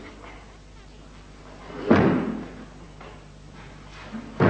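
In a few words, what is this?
footsteps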